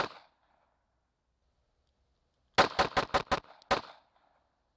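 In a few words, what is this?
pistol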